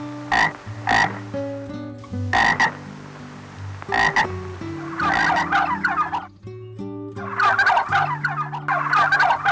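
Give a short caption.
Tree frog croaking.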